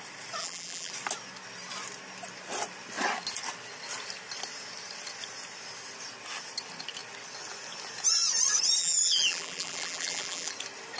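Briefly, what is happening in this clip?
Animal squeals.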